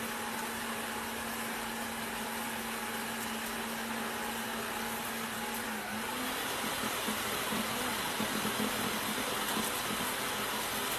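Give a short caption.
Idealife electric food processor (chopper) motor running steadily, grinding raw beef with coarse salt and garlic into smooth, binding bakso paste.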